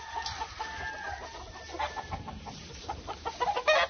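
Gamefowl roosters in their pens: one long, drawn-out crow for about the first two seconds, then a short, louder call near the end.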